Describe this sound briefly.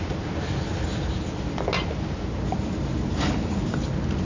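Marker pen writing on a whiteboard: faint scratchy strokes, broken by a few light clicks.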